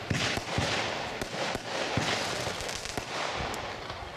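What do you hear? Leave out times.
Veko Voodoo Star compound firework (a cake of over 50 shots) firing: a string of sharp bangs at uneven intervals, with a hissing haze between them.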